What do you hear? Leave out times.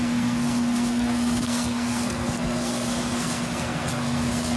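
A steady low mechanical hum holding one unchanging tone, with wind noise on the microphone.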